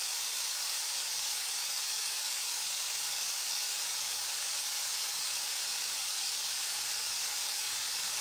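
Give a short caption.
Steam locomotive hissing steadily as it vents steam.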